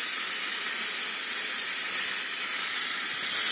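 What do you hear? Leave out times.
Water pouring steadily from a tap into a basin, filling it.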